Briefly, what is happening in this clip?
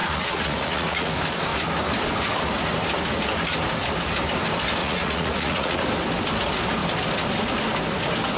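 Narrow-gauge train hauled by steam tank locomotive ÖBB 298.52 running steadily, heard from aboard: a continuous rumble of wheels on rail with steam hiss.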